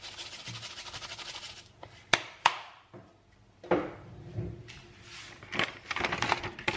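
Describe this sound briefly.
Food preparation at a counter: a table knife clinking against a ceramic plate and scraping over toast, with a few sharp taps and three longer stretches of scratchy scraping and rustling.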